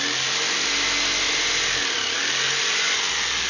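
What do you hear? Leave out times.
Electric jigsaw sawing through a sheet of plywood.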